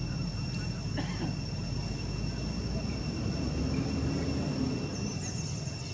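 Steady high-pitched insect drone, one unbroken tone with its overtone, over a low rumble.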